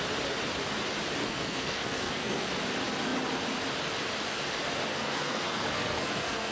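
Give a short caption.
WashTec EasyWash portal car wash at work: rotating brushes scrubbing a car amid water spray, giving a loud, steady rushing noise.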